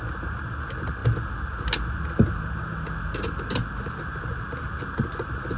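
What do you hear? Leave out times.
Irregular small clicks and taps of a hand screwdriver driving mounting screws through a touchscreen enclosure into a wooden bulkhead, over a steady hiss.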